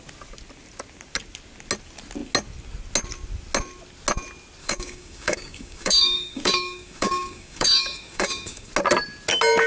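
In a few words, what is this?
wood chopping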